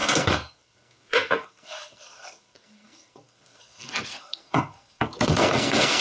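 Plastic storage bins being handled and moved: a few separate knocks and bumps in the first half, then a longer scraping shuffle of about a second near the end.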